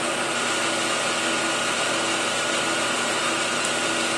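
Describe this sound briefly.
Steady machine-shop hum with several fixed tones, a fan or idle machinery running.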